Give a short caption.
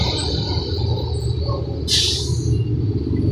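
School bus engines running close by as the buses pull away, a steady low rumble.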